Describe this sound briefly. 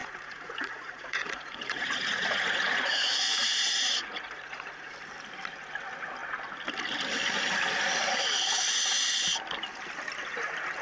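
Scuba diver breathing through an open-circuit regulator underwater.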